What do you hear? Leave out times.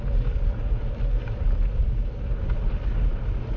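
Bicycle riding along a gravel track: a steady, heavy low rumble with a few sharp clicks.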